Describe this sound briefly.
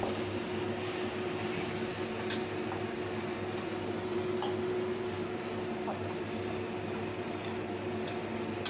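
Water boiling in a large aluminium pot, a steady hiss with a low hum under it, with scattered light clicks and taps as onions and dried chillies are spooned from a steel bowl and dropped in.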